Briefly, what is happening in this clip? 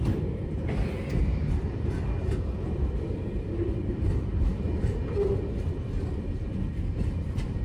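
Container wagons of a freight train rolling past.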